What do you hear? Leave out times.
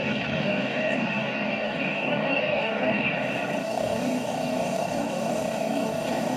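Twin radial piston engines of a Beech AT-11 aircraft running, a steady engine drone with a low hum whose pitch shifts slightly.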